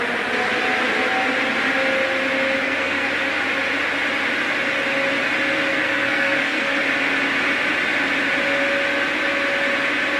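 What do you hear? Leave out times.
Scania R580 XT truck's V8 diesel engine running steadily on a chassis dynamometer during a power test, a steady whine over the engine note.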